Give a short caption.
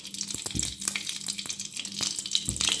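Ghee sizzling and crackling as it melts in a hot aluminium karahi, with small pops and spits.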